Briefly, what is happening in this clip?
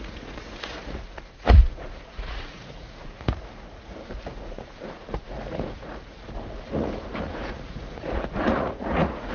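A foam sponge full of thick shampoo suds squeezed by hand again and again: wet squelches and crackling foam.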